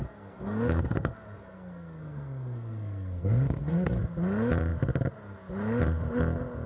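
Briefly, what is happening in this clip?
Audi RS5 Competition Plus's twin-turbo V6 exhaust being revved over and over. Each rev climbs quickly and sinks slowly back, with crackles and pops as the revs fall.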